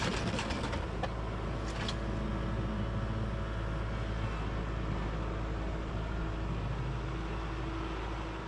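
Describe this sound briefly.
Kubota MX5400 utility tractor's four-cylinder diesel engine running steadily while plowing snow with a rear blade.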